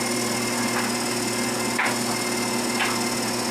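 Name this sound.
DC motor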